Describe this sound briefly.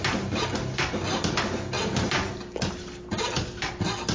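A metal utensil stirring malt extract into wort in a stainless steel brew pot, scraping and clinking against the bottom and sides in quick, irregular strokes. The stirring keeps the thick extract from scorching on the bottom of the pot.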